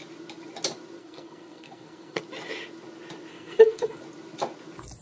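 An electric toothbrush buzzing steadily while a cat bites and chews on its brush head, with scattered clicks as the teeth knock against it and one brief louder noise about three and a half seconds in. The buzz stops shortly before the end.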